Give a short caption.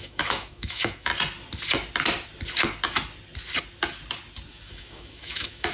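Yu-Gi-Oh! trading cards being flicked off a hand-held stack one by one and set down on a table.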